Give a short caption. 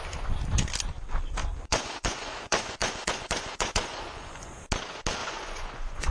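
Rapid pistol shots from a 1911 single-stack handgun, mostly fired in quick pairs with short pauses between strings as the shooter moves through a stage.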